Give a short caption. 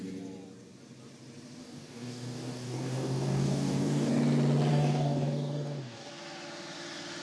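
Classic American muscle cars (a Chevelle, a Mustang fastback and a Nova) driving past in turn, their engines accelerating.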